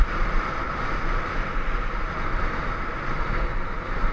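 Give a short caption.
Steady wind rush over the microphone of a bike-mounted camera, with a low rumble from the tyres rolling on a concrete road.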